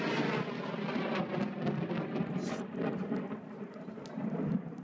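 Loud thunder from a very close lightning strike rolling and rumbling, with sharp crackles, easing off near the end. Rain falls throughout.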